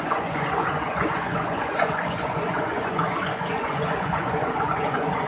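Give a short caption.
Mountain stream running steadily over rocks and small cascades, a constant rushing and splashing of water.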